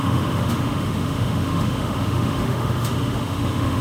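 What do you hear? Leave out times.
Microdermabrasion machine running with a steady low hum from its vacuum suction pump, with scattered faint ticks.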